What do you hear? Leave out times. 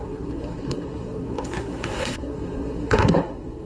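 Water running in a kitchen sink, with scattered clinks and knocks of dishes being handled.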